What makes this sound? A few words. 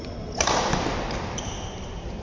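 badminton racket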